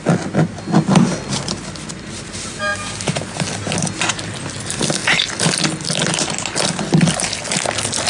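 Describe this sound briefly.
Hands squeezing and kneading glossy slime, making dense runs of small clicks and pops. It comes in several separate bursts of handling with short silent gaps between them.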